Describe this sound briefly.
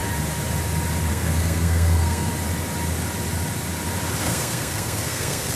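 Automated car wash running: a steady low machinery hum under an even hiss of spraying water, with a faint steady whine.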